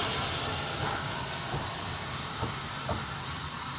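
Steam hissing loudly and steadily from an SE&CR H class 0-4-4 tank locomotive, slowly easing off, with two light metallic knocks a little after two seconds in.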